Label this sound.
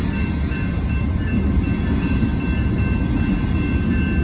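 diesel locomotive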